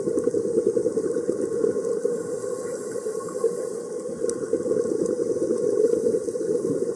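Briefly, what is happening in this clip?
Underwater ambient noise picked up by the camera in its housing: a steady, muffled low rush of water.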